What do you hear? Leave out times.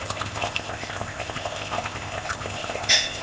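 Hot oil sizzling and crackling in a deep fryer as raw mathri dough rounds are dropped into it, a steady patter of tiny pops.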